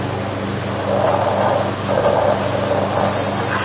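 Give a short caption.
Operating-theatre equipment giving a steady low hum.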